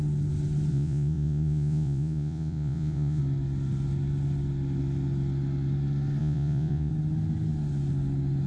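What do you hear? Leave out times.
Outboard motor of a small inflatable boat running steadily at speed, with water hissing and splashing against the hull in choppy waves. The engine note wavers briefly a few times as the boat rides over the chop.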